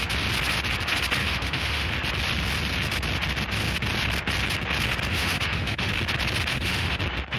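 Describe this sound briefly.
Harsh noise recording: a dense, unbroken wall of distorted static, hissing and crackling over a heavy low rumble.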